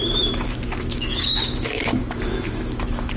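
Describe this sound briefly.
Capuchin monkey eating corn on the cob: wet chewing and crunching of the kernels, with a few sharper crunches, and several short high squeaks in between.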